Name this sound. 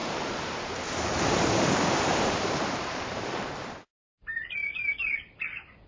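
water, bird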